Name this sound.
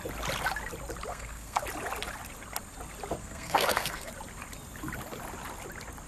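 kayak paddle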